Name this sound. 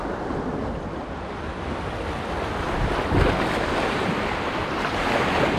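ocean waves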